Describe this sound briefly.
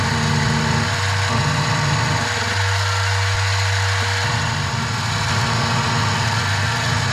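Benchtop X2D mini mill running.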